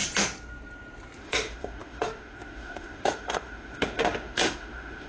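Plastic food storage container and its snap-lock lid being handled on a glass cooktop: about nine sharp plastic clicks and clacks at irregular intervals.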